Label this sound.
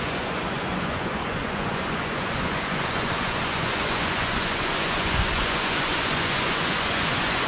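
waterfall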